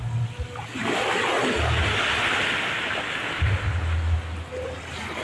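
Small waves washing onto a pebble beach. The surf hiss swells about half a second in and eases off a few seconds later, with low rumbling bumps underneath.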